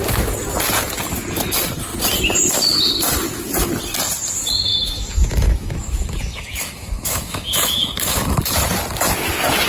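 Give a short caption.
Footsteps on the dry leaf litter of a forest path.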